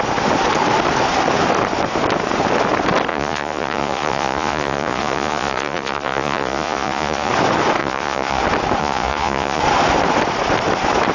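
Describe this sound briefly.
Gale-force wind buffeting the microphone, with rough seas breaking against a cargo ship's bow, heard from the ship's bridge.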